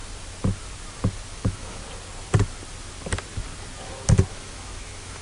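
Computer mouse button clicking: a string of separate single clicks at an irregular pace, about one every half second to a second.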